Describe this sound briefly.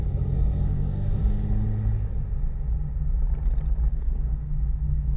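Inside the cab of a 2007 Dodge Ram 2500 with its 5.9-litre Cummins turbo-diesel straight-six: a deep steady drone.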